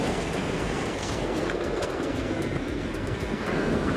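Surf washing and breaking over shoreline rocks: a loud, steady rushing noise.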